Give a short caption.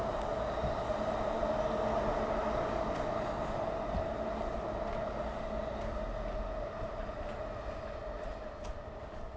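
A train passing on nearby tracks.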